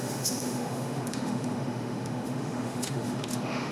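A few faint mouth clicks and smacks from tasting dry barbecue rub off a fingertip, over a low steady room hum.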